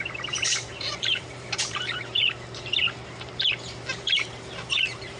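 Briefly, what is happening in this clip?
Pet budgerigars singing.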